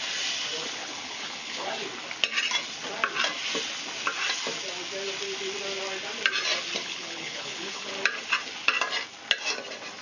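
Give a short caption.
Seasoning sautéing in hot oil in a caldero, sizzling steadily, while a spoon stirs it and scrapes against the pot now and then.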